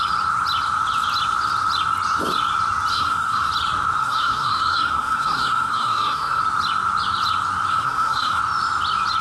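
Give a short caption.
A dense chorus of Brood X periodical cicadas: a steady, unbroken droning whine, with birds chirping repeatedly over it.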